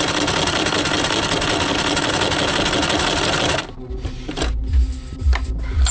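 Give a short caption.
Chaika 144A electric sewing machine running at a steady speed, needle stitching a seam in silk at a short stitch length.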